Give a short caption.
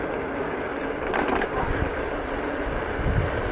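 Egret X electric scooter riding over gravel.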